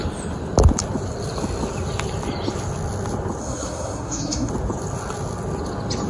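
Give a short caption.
Steady low outdoor background noise with faint short high chirps.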